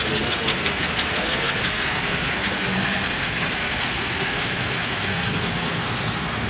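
Model trains running on an O-gauge layout: a steady whir of motors with fast, even clicking of wheels over the track.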